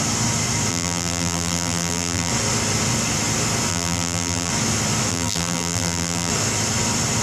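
Steady background hum with a high hiss, like a running machine, and one short sharp click about five seconds in.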